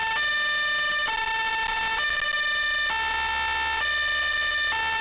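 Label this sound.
siren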